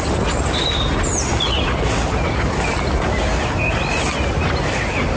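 Wild birds singing outdoors: several short whistled notes and chirps, one quick falling note about a second in, over a soft steady haze with faint swishing of footsteps through long grass.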